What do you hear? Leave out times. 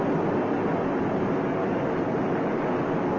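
Steady drone of a tanker aircraft's engines and airflow in flight, with the refueling drogues trailing behind.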